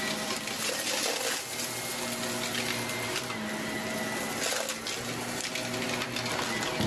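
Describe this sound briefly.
Shark upright vacuum cleaner running steadily over carpet, sucking up balloon scraps and crumbs with frequent crackles and rattles as the debris goes up into the machine.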